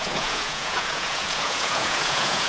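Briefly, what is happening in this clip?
Garden hose spray nozzle spraying water onto heaps of harvested lettuce and the wet concrete floor, a steady rushing spatter as the soil is rinsed off.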